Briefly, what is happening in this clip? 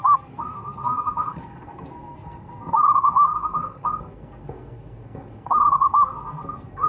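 Zebra dove (perkutut) singing.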